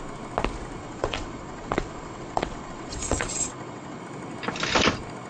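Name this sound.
car key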